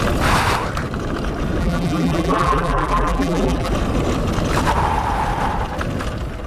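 Wind buffeting the microphone while riding a Talaria Sting R MX4 electric dirt bike, with two short brake squeals, about two and four and a half seconds in. The squeal comes from brake pads that the rider thinks he has worn out on the steep descent.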